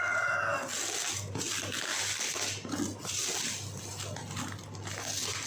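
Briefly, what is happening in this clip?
Clear plastic shrink wrap crinkling and rustling as it is peeled and pulled off a cardboard box.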